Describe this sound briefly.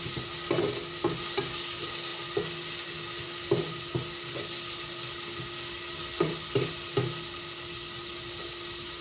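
Tomatoes sizzling as they're sautéed with garlic and onion in oil in an aluminium pot, with a metal spoon stirring and scraping against the pot in frequent clinks.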